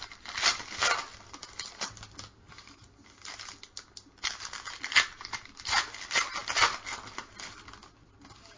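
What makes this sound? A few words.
card pack wrapper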